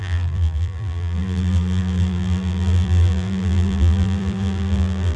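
Porsche 924 race car's four-cylinder engine heard inside the cockpit: the note drops as the driver lifts off to slow for a bend, with a brief blip, then picks up again about a second in and runs steadily under throttle.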